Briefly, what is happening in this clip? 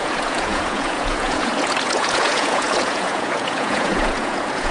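Water trickling and gurgling around a sinking cardboard model ship.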